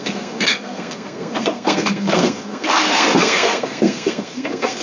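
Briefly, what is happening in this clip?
Scattered light clicks and knocks.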